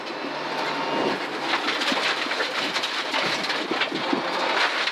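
Rally car at speed on a gravel stage, heard from inside the cabin: the engine runs under a dense, continuous rattle of gravel spraying against the underbody and wheel arches. The gravel noise thickens about a second in.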